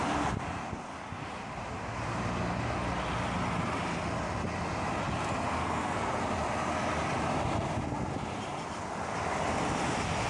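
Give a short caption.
Motorway traffic of heavy trucks and cars passing below: steady tyre and traffic noise, with the low engine notes of individual lorries coming and going as each one passes.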